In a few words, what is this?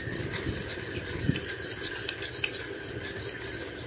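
scissors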